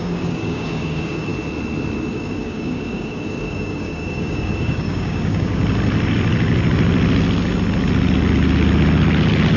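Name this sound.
jet engine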